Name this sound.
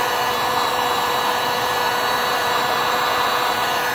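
heat gun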